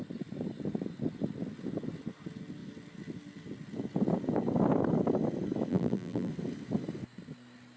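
LEGO Technic car with a double gearbox driving along, its electric motor and plastic gears whirring and its wheels rattling over rough concrete. The rattle is loudest a little past halfway. About a second before the end it drops suddenly to a quieter, steady hum.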